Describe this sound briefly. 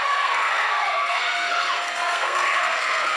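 Fight crowd shouting and cheering, many voices overlapping.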